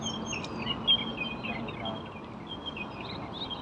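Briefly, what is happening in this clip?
Small birds chirping and calling over faint outdoor ambience.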